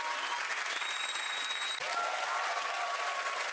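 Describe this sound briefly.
Studio audience applauding steadily, with a few whistles over the clapping.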